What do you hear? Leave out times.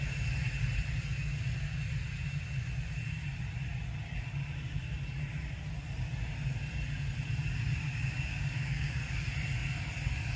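Swiss Air Force F/A-18 Hornet's twin General Electric F404 turbofan engines running: a steady low rumble under a high whine.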